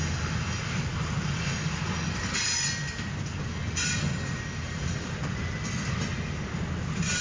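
Double-stack intermodal freight train rolling past: a steady low rumble of steel wheels on rail, broken by a few short high-pitched wheel squeals, the longest near the end.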